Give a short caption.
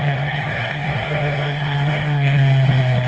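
Street stock race car's engine heard from inside the car at racing speed, loud and under heavy throttle. Its note swells and eases in a repeating pattern as the car lifts for the turns and gets back on the gas, with a few brief lifts along the way.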